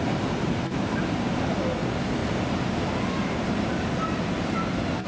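Waterfall plunging into a rock pool: a steady, loud rush of falling water.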